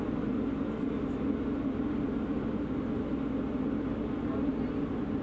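Steady drone of a warship's machinery heard from the open deck, an even hum over a low rumble with no change in level.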